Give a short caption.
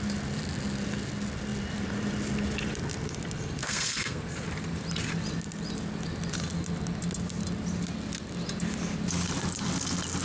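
Whole green and red chilies frying in oil in a metal wok over a wood fire.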